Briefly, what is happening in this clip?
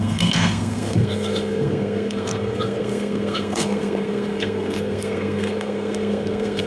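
Metal tweezers clicking and tapping against a phone's metal midframe and small internal parts.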